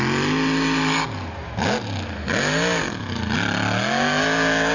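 Lifted mud-bog truck's engine revving hard as it drives through the mud. The pitch climbs and drops about four times as the throttle is worked, loudest at the end.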